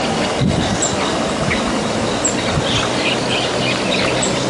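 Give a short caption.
Rural outdoor ambience of birds and insects.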